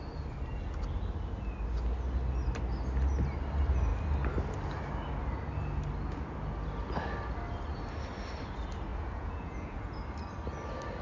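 Sparse faint clicks and small knocks of a metal polar-scope bracket being handled and seated in an equatorial mount's polar-scope housing, over a steady low rumble.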